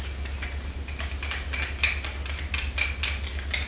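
Light, irregular clicks and small rattles from an Ego 11 paintball marker being handled and turned over in the hands, over a steady low hum.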